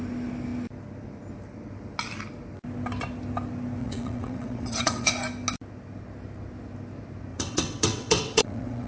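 A metal spoon scraping and clinking against a ceramic plate and a steel pot while food is mixed and scraped out, in several short clusters of clinks. A steady low hum runs underneath.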